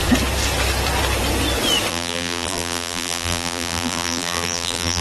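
Lions feeding on a fresh carcass, faint and intermittent, with a few soft knocks and short high bird chirps. A low steady hum stops about two seconds in.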